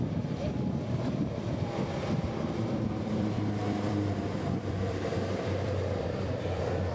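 Piston engines and propellers of a formation of four single-engine propeller aircraft droning as they fly past. The drone grows stronger about halfway through and sinks slightly in pitch near the end.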